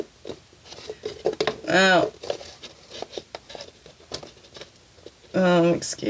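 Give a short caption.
Light clicks and small scrapes of cardboard oracle cards being handled and set upright on a table.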